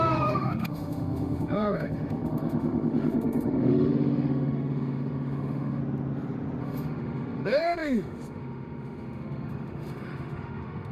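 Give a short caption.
An engine running steadily.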